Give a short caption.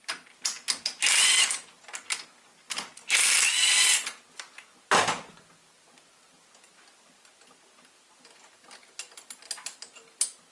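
Socket driver tightening the cylinder-head stud nuts on a 156FMI CG125-clone engine, in short bursts of rapid clicking with pauses between.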